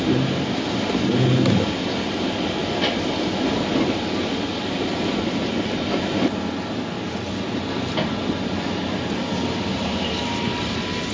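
Steady car-cabin noise: engine and tyres on a wet road, with a windshield wiper sweeping across the glass about a second in and a few light clicks later.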